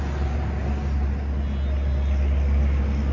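A motor vehicle engine running steadily at idle: a loud, even low rumble with traffic noise over it.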